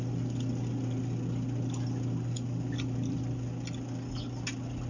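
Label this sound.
hum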